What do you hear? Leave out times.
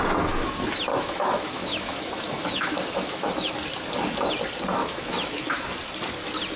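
Stainless steel door knob lockset being handled and turned on a wooden door.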